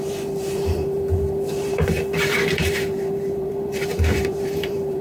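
Thin wood veneer sheets and fibreboard templates being handled and slid over one another on a workbench: a faint papery rustle with a few sharp taps in the middle, over a faint steady hum.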